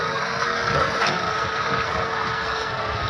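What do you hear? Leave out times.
Tractor engine running steadily as it pulls a Grimme potato digger, with a steady tone held over the low engine rumble.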